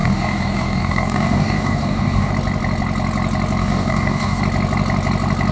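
2018 Camaro ZL1's supercharged 6.2-litre LT4 V8 idling steadily on a warm engine, through an exhaust with the secondary catalytic converters deleted and replaced by 3-inch pipes.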